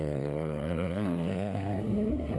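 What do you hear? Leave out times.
Motocross bike engine at race pace, heard close up from the rider's helmet camera, revving up and falling back again and again as the rider accelerates, shifts and rolls off through the track's corners and straights.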